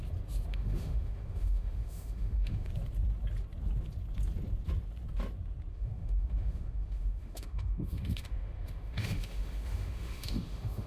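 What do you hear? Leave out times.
Inside the cabin of a Toyota 4Runner driving slowly over a rough, rocky dirt trail: a steady low rumble from the tyres and drivetrain, with frequent knocks and rattles as the suspension takes the bumps and gravel.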